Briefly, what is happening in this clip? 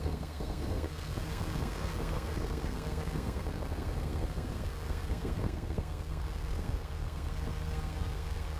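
Drone's rotors running steadily in flight: a loud, even hum with a steady tone, with wind buffeting the microphone.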